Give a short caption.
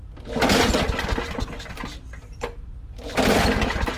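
Craftsman push mower's small single-cylinder engine being pull-started with its air filter off.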